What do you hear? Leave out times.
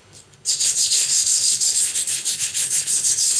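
Steel knife blade stroked back and forth on a wet green silicon-carbide waterstone, 220 grit, in its slurry.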